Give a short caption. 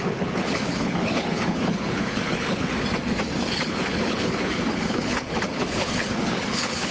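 Steam locomotive A428 working past close by with its passenger carriages.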